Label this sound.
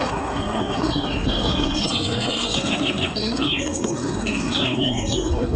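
songbird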